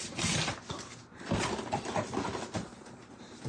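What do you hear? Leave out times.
Cardboard box and clear plastic packaging tray being handled: irregular taps, scuffs and rustles of card and plastic as the box is opened and its contents slid out.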